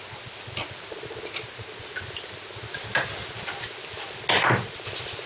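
A small metal part being lifted out and wiped with a cloth by hand: scattered light clicks and taps, a sharper click about two and a half seconds in, and a short, louder clatter about four and a half seconds in.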